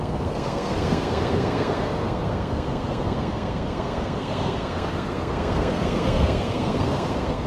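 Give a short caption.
Sea surf breaking and washing up a sandy shore in a steady, swelling rush, with wind rumbling on the microphone.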